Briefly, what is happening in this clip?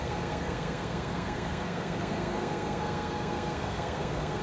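Steady mechanical hum with a constant hiss: a low hum and a faint higher whine that hold unchanged throughout.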